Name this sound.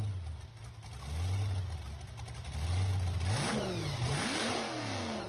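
car engine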